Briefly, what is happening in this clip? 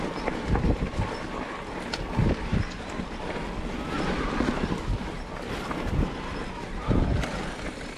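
Yamaha Moro07 mountain bike rolling fast down a dirt singletrack, heard from a chest-mounted action camera: wind rushing over the microphone and tyres on dirt, with uneven low thumps and an occasional sharp click or rattle from the bike over bumps.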